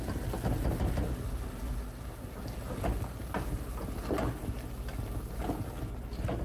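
Pot of zucchini, tomato and onion cooking on a gas stove: irregular sizzling crackles and pops, with a few sharp clicks, the loudest about four seconds in.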